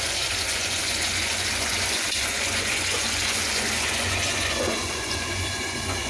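Chicken curry simmering in a pan on a gas stove, a steady bubbling hiss, with one sharp click about two seconds in. A steel lid is set on the pan near the end.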